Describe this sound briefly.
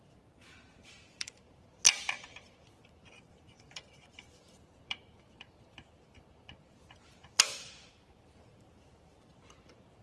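Scattered light metallic clicks and taps from hand work on the exposed timing chain and sprockets of a Nissan KA24 engine.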